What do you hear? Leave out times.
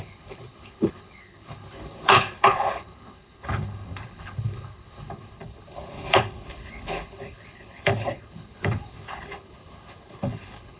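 Kitchen knife slicing peeled potatoes on a wooden cutting board.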